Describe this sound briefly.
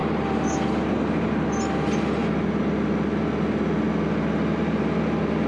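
Steady drone of a tractor's diesel engine held at working speed while it packs cotton in a module builder, with a person's voice rising and falling over it now and then.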